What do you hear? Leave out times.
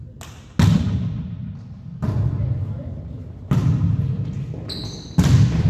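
A volleyball being hit back and forth in a rally.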